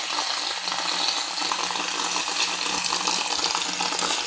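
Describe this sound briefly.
Mini-pump-driven plastic-bottle fountain running, its thin jets of water splashing steadily back into the basin.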